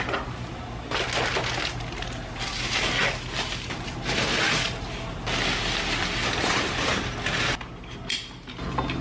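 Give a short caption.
Handling sounds of unboxing and assembling an HP M27fwa monitor: packaging rustling and rubbing, broken by sharp clicks and knocks of plastic and metal parts as the stand is fitted, a few of them loud.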